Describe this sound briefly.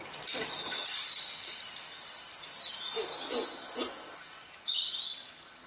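Birdsong from a CatTV bird video played through an Echo Show's speaker.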